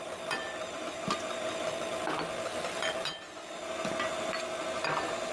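KitchenAid stand mixer running, its beater turning through thick cake batter in a stainless steel bowl: a steady motor hum with sharp clicks and knocks every half second to a second.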